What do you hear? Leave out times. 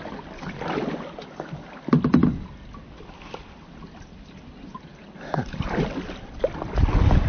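Kayak paddle strokes splashing and dripping in calm river water.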